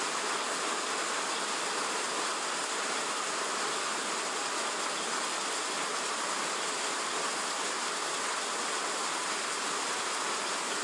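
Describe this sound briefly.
Heavy rain mixed with small hail pelting wet asphalt: a loud, steady, dense hiss of countless impacts.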